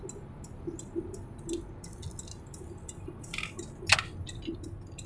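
Low, steady road and engine rumble inside a moving car's cabin, with scattered light clicks and a sharper click about four seconds in.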